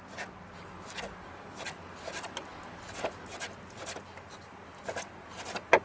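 Kitchen knife slicing raw pork neck into thin strips on a wooden cutting board: quiet, irregular taps of the blade meeting the board, the sharpest about five and a half seconds in.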